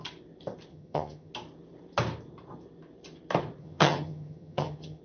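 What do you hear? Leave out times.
A wooden spoon stirring a thick mix of shredded chicken, buffalo sauce and cream cheese in a stainless steel pot, knocking and scraping against the pot's sides and bottom.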